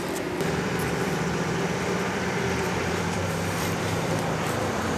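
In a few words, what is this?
engine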